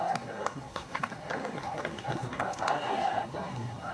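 Several voices shouting across a football pitch during play, with long drawn-out calls near the start and again about three seconds in, and a few sharp knocks between them.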